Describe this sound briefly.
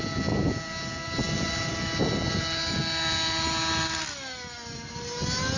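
Nitro-engined model helicopter (TSA Infusion 600N) running in flight.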